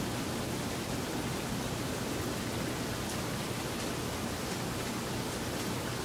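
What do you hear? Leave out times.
Steady faint hiss with a low, even hum underneath: room tone and recording noise, with no distinct sounds standing out.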